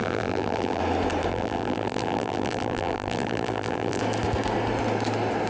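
Seafood sizzling and crackling as it cooks, with many quick sharp pops over a steady hiss and a steady low hum underneath.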